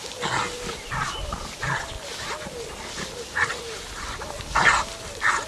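Dogs vocalising while they play-fight: a string of short whining cries that rise and fall in pitch, mixed with short noisy huffs, several times over.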